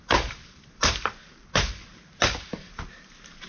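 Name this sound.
knocking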